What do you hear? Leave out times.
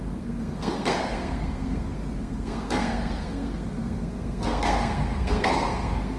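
A squash rally.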